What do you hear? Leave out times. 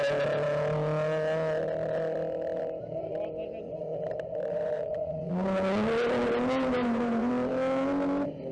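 Rally car engine at full throttle, revs climbing through the gears and dropping at each shift or lift.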